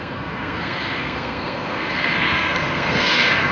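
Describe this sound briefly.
Jet airliner engines on a runway.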